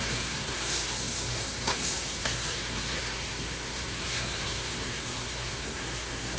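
Butter-marinated steak sizzling steadily in a smoking-hot stainless-steel skillet on high heat, with a few light clicks of a fork against the pan in the first few seconds.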